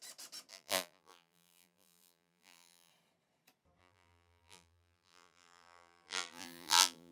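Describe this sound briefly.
Wooden parts being handled: wood scraping and sliding against wood, with scattered sharp clicks and knocks as a drilled wooden bar is set on metal studs and a wooden lid is slid into place.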